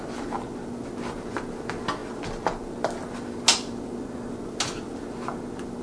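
A metal fork pricking and scraping the crisp skin of a baked potato and working into the flesh, heard as soft scattered clicks and taps. The two loudest taps come about three and a half and four and a half seconds in. A steady low hum runs underneath.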